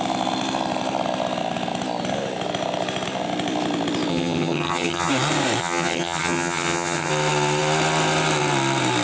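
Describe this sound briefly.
Chainsaw running and cutting through a dead rubber tree, its engine pitch rising and falling as it is revved into the cut.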